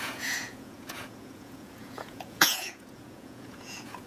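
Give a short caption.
A baby sneezing: a soft breathy sound.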